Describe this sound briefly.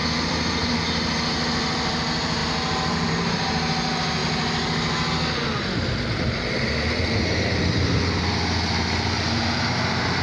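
Wheel loader's diesel engine running hard as the machine manoeuvres, its pitch rising and falling several times, with a dump truck's engine running alongside.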